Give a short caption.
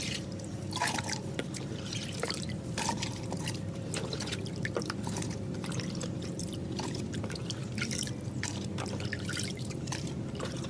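Water splashing and dripping as handfuls of soaked bamboo-shoot slices are lifted out of a basin of salt water and dropped into an aluminium pot.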